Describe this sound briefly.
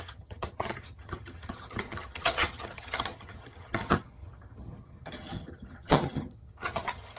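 Cardboard doll box and its insert being handled as a doll is worked free: scattered small clicks, scrapes and crinkles.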